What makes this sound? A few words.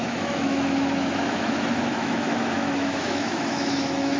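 excavator engine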